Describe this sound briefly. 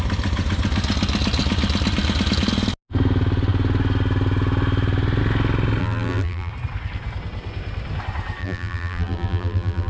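Royal Enfield Himalayan's 411 cc single-cylinder engine running as the motorcycle is ridden.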